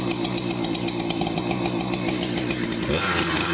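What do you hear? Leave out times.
Husqvarna 395 XP two-stroke chainsaw being test-run after its broken clutch spring was replaced.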